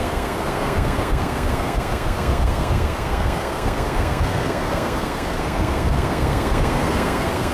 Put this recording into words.
On Haiti, birds sound, wind, the sea washes the shore, Zoom H2n MS+XY